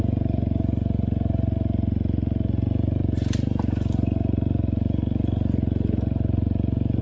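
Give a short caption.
Enduro dirt bike engine running at steady, fairly low revs while riding a trail.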